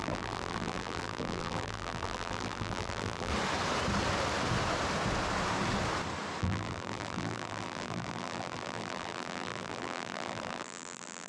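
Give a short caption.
Steady rushing of a mountain stream.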